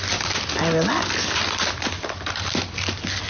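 Clear plastic packaging crinkling and tearing as a cardboard box is unwrapped by hand, a dense run of small crackles and rustles. A short hummed vocal sound comes about half a second in.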